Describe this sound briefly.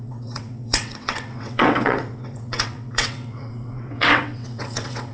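Plastic lower air filter base being worked loose and lifted off a small OHV engine by hand: a scatter of light clicks, taps and plastic rattles.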